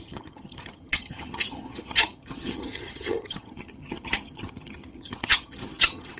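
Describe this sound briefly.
Close-miked chewing of cooked webfoot octopus.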